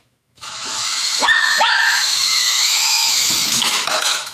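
Toy RC helicopter's electric motor and rotors whirring loudly for about four seconds, the pitch gliding as it flies. There are sharp knocks about one and a half seconds in and again near the end as it strikes things, and a small dog barks.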